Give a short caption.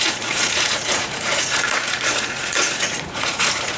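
Plastic mailer bag crinkling and crackling as it is unwrapped and pulled open by hand.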